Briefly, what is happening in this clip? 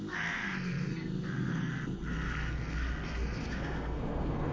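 Eurasian magpies giving harsh chattering calls in a quick series of rasping bursts, over a low steady drone.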